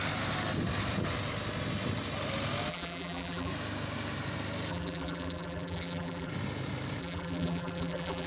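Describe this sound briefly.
McCormick CX105 tractor's four-cylinder diesel engine running steadily at low revs as the tractor is driven slowly.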